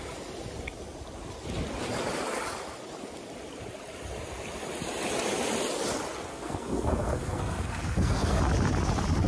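Small sea waves washing onto a rocky stone shore, with wind buffeting the microphone; the wind rumble grows louder in the last few seconds.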